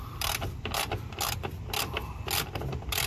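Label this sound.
ratchet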